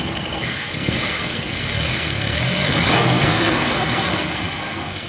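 Sawmill running with a steady engine-like drone and a constant high whine, growing louder about two and a half seconds in and then settling back.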